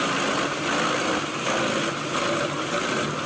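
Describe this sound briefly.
Large truck-mounted wood chipper running under load as it chips whole logs, a steady loud machine drone with a wavering engine note and dense irregular cracking and knocking from the wood going through.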